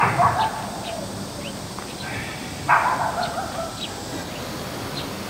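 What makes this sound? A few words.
animal calls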